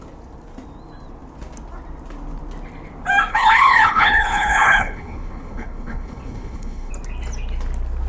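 A rooster crowing once, starting about three seconds in and lasting nearly two seconds.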